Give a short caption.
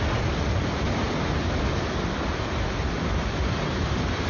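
Steady wash of lake surf breaking on shoreline rocks.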